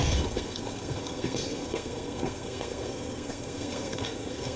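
A single loud thump just after the start, then a few light scattered taps and knocks as kittens scamper and play.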